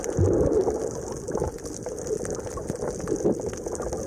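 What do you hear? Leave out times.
Underwater sound picked up by a camera held below the surface: muffled rushing and sloshing of water with a steady hiss.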